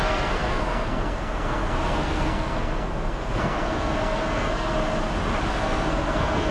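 Steady running noise of a truck on the move, heard inside its cab: engine and road noise with a strong low rumble and a faint steady hum above it.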